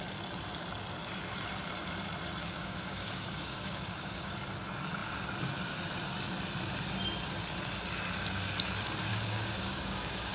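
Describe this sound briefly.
Batter-coated water chestnut (singhara) pieces deep-frying in hot oil in a kadhai.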